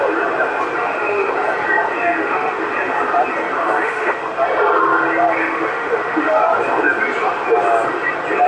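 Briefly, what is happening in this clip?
Voices of distant CB stations received on the 27.625 MHz channel and played through a Yaesu FT-450 transceiver, narrow and tinny like radio audio, broken up and half-buried in a steady hiss of static.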